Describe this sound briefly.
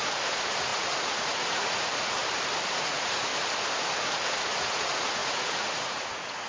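A small mountain stream cascading over rocks: a steady rushing of water.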